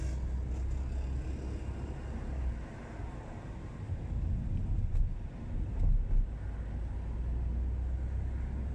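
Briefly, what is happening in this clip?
City street traffic heard from a car driving along.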